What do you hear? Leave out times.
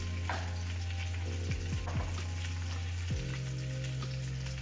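Chicken searing in avocado oil in a skillet, a steady sizzle, with a few sharp knocks of a chef's knife cutting through onion and jalapeño onto a bamboo cutting board.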